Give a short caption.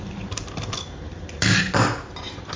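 Irregular clicks, taps and clatters of a screwdriver and small metal and plastic parts as a mini PC's heatsink bracket is unscrewed and handled.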